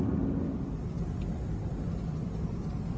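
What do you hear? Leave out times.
Airbus A330 cabin noise in flight: the steady rush of airflow and Rolls-Royce Trent 700 engines.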